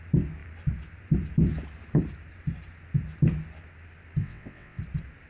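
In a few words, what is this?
stamper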